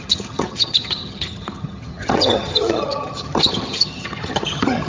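Tennis ball bouncing on a hard court and being tapped with rackets between points: a string of irregular, sharp knocks, with a short burst of voice about two seconds in.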